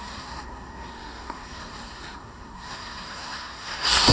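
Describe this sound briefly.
Steady mechanical running with a constant high whine, typical of fire apparatus at a working fire scene.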